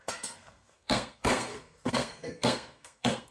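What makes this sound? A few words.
hammer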